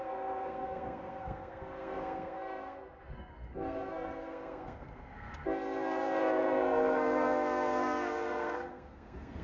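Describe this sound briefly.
Diesel freight locomotive's air horn sounding a chord in several blasts.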